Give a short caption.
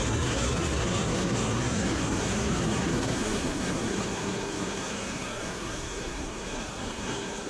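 Atlantic surf breaking and washing over volcanic rocks below in a steady rush of water.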